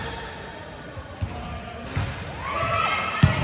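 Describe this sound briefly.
Volleyball being hit during a rally in a large sports hall: sharp slaps of the ball on players' arms and hands, three of them.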